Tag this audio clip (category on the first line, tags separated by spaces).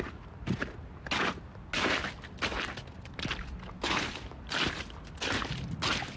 Sound effects > Human sounds and actions
Snow Outside Boots Walking Foley Footsteps Crunch